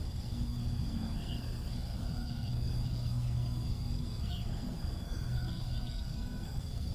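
Outdoor ambience: a steady high insect drone over a low rumble, with a few short bird chirps about one, four and five seconds in.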